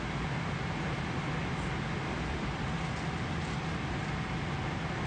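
Steady, loud cabin drone of a Boeing 777-300ER airliner in flight, engine and airflow noise with a low hum and faint steady whines. A few faint rustles of a laminated safety card and a magazine being handled.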